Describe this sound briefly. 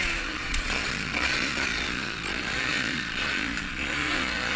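Kawasaki KX250F four-stroke motocross bike being ridden over rough ground, its engine revving up and down again and again as the rider works through the gears.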